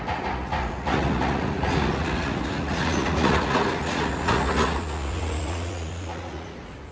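Heavy diesel trucks driving off a ferry over its steel ramp: engines running while tyres clank and clatter over the ramp's plates, loudest as a truck passes close, followed by a steady deep engine drone that fades near the end.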